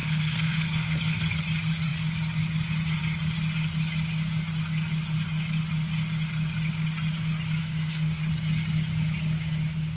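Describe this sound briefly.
John Deere tractor engine running steadily as it pulls a cotton planter, a low even drone.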